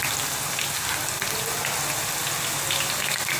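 Boondi, small drops of gram-flour batter, deep-frying in hot oil in a kadai: a steady sizzle with many small crackles.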